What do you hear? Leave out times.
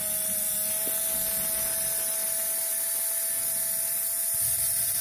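Small Tamiya hobby electric motor inside a homemade miniature generator running with a steady whine and several overtones.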